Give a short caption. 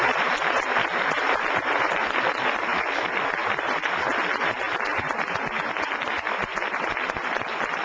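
Sustained applause from a large audience, starting loud and holding steady throughout.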